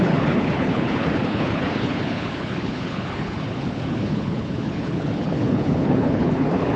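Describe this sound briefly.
Large waves breaking and surf rushing up the beach, mixed with gale-force wind buffeting the microphone.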